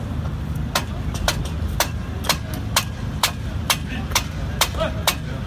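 A run of about ten sharp taps, evenly spaced at roughly two a second, over a low steady rumble.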